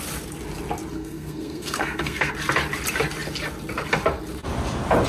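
A hand swishing through soapy water in a sink, with faint splashes and a few small clinks.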